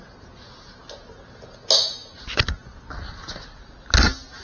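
A few sharp knocks and clatters, the loudest about four seconds in, as the small cinewhoop drone carrying the camera is handled and set down on the floor, its motors not yet running.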